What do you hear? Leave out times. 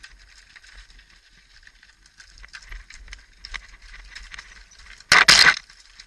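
Mountain bike rattling and clinking as it rolls down a rough gravel and rock trail, with small knocks from stones under the tyres.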